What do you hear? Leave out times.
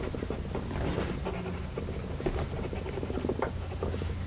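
Lamy 2000 fountain pen's medium gold nib writing quickly in cursive on paper: a faint, continuous run of fine strokes and loops. It is the light audible feedback of a nib that "sings a bit", not scratchy.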